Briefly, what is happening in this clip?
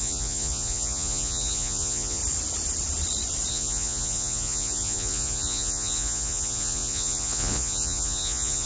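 Insects, such as crickets or cicadas, keep up a steady high-pitched drone.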